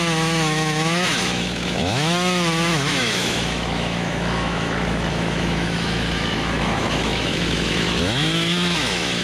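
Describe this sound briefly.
Two-stroke chainsaw cutting up silver maple limb wood, held at full throttle through a series of cuts.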